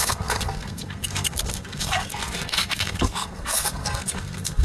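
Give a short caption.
Close-miked eating: wet chewing and lip-smacking with irregular clicks from the mouth, and slurps as forkfuls of Maggi instant noodles are taken, over a steady low hum.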